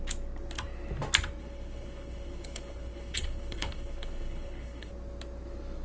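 Irregular, scattered clicks of a computer keyboard and mouse: key presses, mouse-button clicks and scroll-wheel notches, over a faint steady hum.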